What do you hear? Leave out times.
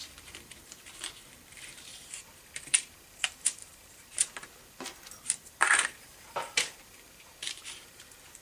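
Small metal snaps, swivels and hooks of a wire fishing rig clicking and clinking as they are handled on a tabletop, in irregular clusters of sharp ticks with short quiet gaps between them.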